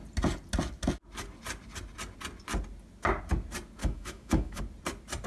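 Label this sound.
knife chopping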